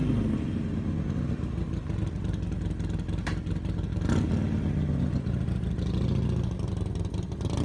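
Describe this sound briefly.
Harley-Davidson Sportster Forty-Eight's air-cooled 1200 cc V-twin idling, with several blips of the throttle.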